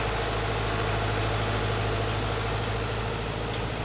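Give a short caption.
Farm tractor diesel engine idling steadily close by, with a deep even hum.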